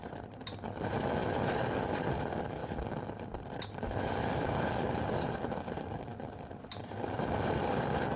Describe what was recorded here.
cooking a pot of oatmeal on an inductive stove.